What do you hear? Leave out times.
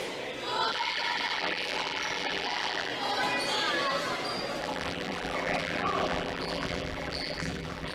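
Basketball being dribbled on a hardwood gym floor, with short high squeaks from players' shoes and voices calling out, all echoing in a large gymnasium.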